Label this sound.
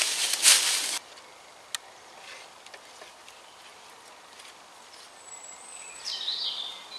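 footsteps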